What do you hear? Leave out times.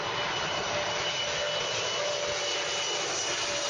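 Bombardier CRJ-200 regional jet's two rear-mounted GE CF34 turbofans passing low overhead on landing approach.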